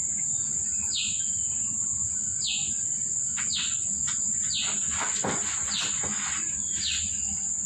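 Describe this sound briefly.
Steady high-pitched insect drone.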